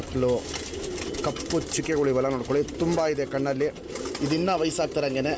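Domestic pigeons cooing, a continuous run of low, wavering coos.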